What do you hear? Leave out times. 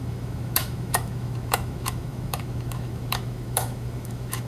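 Metal lock pick clicking against the pin stacks inside an EVVA ALS euro cylinder during single-pin picking under tension: irregular small sharp clicks, over a steady low hum.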